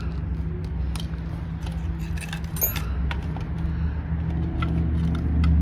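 Scattered small clicks and metallic clinks as bow-drill gear and a metal plate are handled on stone pavers, over a steady low rumble that swells near the end.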